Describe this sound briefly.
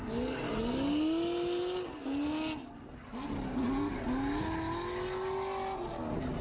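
A drift car's engine heard from inside the cabin, revving up and dropping back again and again as it slides, with tyres squealing and skidding.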